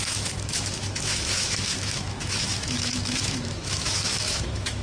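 Plastic cling wrap crinkling as it is peeled off a bowl of food: a dense run of small crackles that dies away near the end.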